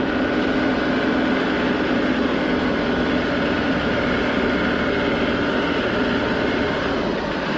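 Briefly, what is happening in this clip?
John Deere 2038R compact tractor's three-cylinder diesel engine running steadily while the tractor drives with a loaded front-end grapple.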